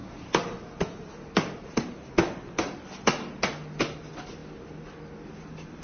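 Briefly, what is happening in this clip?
A series of about twenty sharp knocks, like hammer blows, at uneven spacing over a faint steady hum.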